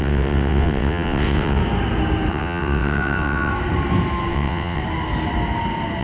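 Yokohama Municipal Subway 4000 series train, heard from inside the car, running over a low rumble of wheels on rail. The Mitsubishi hybrid SiC VVVF inverter's whine falls steadily in pitch as the train slows for a station.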